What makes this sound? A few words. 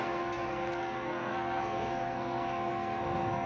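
train horn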